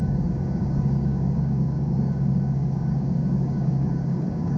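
Turboprop aircraft engines and propellers droning steadily, heard from inside the cabin: a constant low hum with faint steady higher tones above it.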